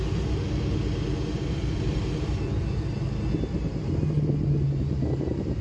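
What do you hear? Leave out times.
Inside the cabin of a 2009 Nova Bus city bus under way: steady engine rumble and road noise.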